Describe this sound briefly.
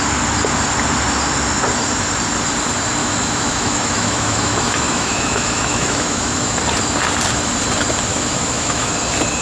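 Crickets chirping in a continuous, steady high-pitched trill, with a few faint scattered clicks.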